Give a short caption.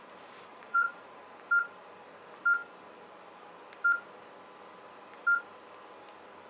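Samsung Guru 1200 (E1200) keypad tones: short beeps all of the same pitch, one per key press. They come at irregular intervals, sometimes in quick runs of two or three.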